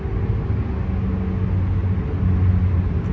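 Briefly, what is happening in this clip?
Steady low outdoor rumble.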